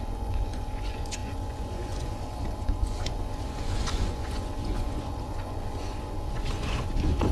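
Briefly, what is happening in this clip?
Eating sounds: chewing and scattered sharp clicks.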